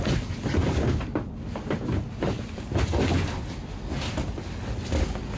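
Irregular thumps, scuffs and slides of two grapplers' bodies and bare feet on folding foam gym mats during a scramble, the heaviest knocks about half a second in and again halfway through.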